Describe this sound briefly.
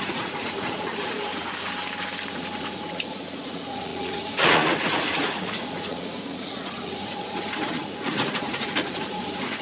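Excavator engine running steadily with a steady whine while its steel bucket digs and scrapes through a pile of broken quarry rock. Rocks crunch and clatter against the bucket.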